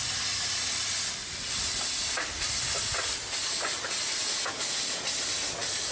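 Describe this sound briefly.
Small homemade electric toy locomotive running along its miniature track: a steady hiss with many irregular clicks and rattles.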